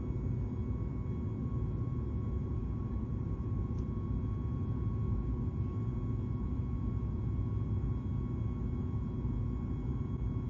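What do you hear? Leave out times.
Steady cabin noise of a Boeing 737 MAX 9 with its CFM LEAP-1B jet engines running: a constant loud rush and low drone with several steady engine tones held through it.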